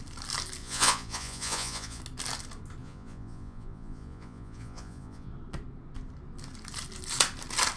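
Plastic hockey card pack wrapper crinkling as it is torn open and the cards handled, in short rustling bursts during the first few seconds and again near the end.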